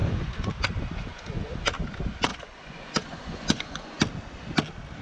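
Machete chopping a dry branch, sharp strikes at a steady pace of about two a second, starting about half a second in.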